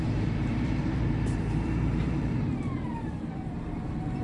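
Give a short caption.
Interior of a MAN 18.220 single-deck diesel bus on the move: steady engine rumble under a drivetrain whine that rises and falls in pitch with road speed.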